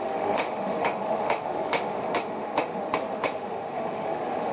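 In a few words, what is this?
hammer on anvil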